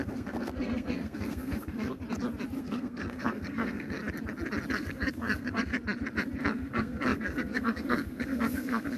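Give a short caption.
A flock of ducks quacking without pause, many calls overlapping.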